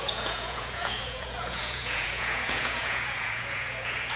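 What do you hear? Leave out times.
Table tennis balls clicking off paddles and bouncing on tables at irregular intervals, each hit a sharp click with a short high ping, over a background of voices.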